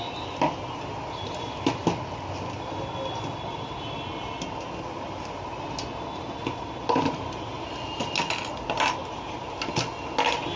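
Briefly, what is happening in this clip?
Plastic and metal parts of a laser printer's fuser assembly clicking and knocking as it is taken apart by hand and with pliers: scattered single clicks.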